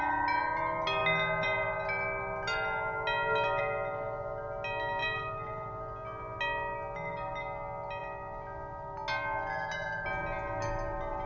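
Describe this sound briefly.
Metal tube wind chimes swinging and ringing, the wooden striker knocking the tubes at irregular moments so that many long, overlapping tones ring together.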